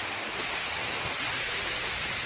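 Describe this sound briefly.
Steady rush of water pouring down a man-made waterfall wall.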